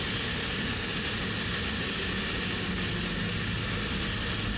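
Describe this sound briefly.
2006 Mustang GT's V8 engine heard through a bumper-mounted camera over steady wind and road rush.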